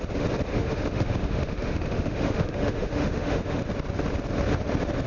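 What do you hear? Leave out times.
Kawasaki KLR 650's single-cylinder engine running steadily while riding at road speed, heard with wind and road rush on the bike-mounted camera's microphone.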